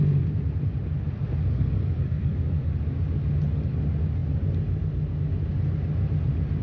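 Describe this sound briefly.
Car engine running steadily at low speed, heard from the open cockpit of a convertible, a constant low drone.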